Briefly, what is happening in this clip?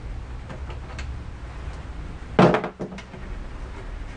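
Tailpiece bolts of a ZF 5HP18 automatic gearbox being worked loose with a 13 mm socket: faint, irregular light clicks.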